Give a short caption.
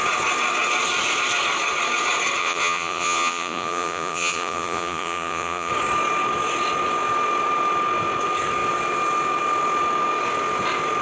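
Metal lathe running with a steady mechanical whine.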